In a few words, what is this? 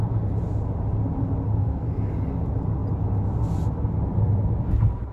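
car interior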